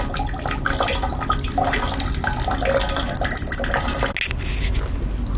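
Thin stream of water running from a small nozzle and splashing steadily as it falls.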